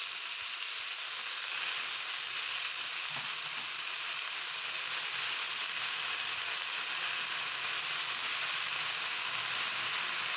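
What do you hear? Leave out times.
Leafy greens sizzling steadily in a hot wok as they wilt, with a few faint clicks now and then.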